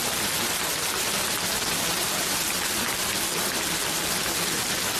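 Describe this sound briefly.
Steady rain falling: an even hiss with fine, scattered drop taps, unchanging throughout.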